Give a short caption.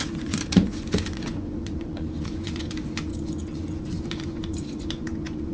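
Scattered light clicks and taps of a laptop's plastic case, small screws and a pry tool being handled on a silicone work mat, over a faint steady hum.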